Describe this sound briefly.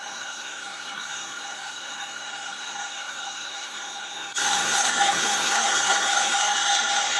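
Aircraft turbine engines whining steadily, a few fixed high tones over a constant rushing noise, heard from aboard the aircraft.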